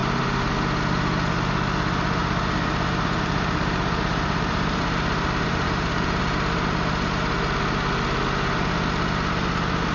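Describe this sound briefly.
Wood-Mizer LT35 sawmill's engine running steadily at idle.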